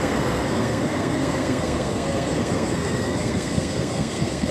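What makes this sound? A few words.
freight train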